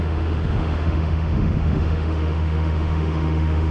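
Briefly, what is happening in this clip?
Outboard motor of a passing half-cabin fishing boat running at a steady pitch, with wind rumbling on the microphone.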